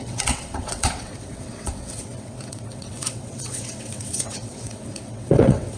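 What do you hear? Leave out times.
Scattered light metallic clicks and taps of a socket tool and small parts as a carburetor is fastened onto a small dirt bike engine.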